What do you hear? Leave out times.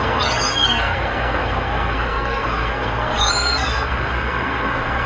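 Young kitten mewing.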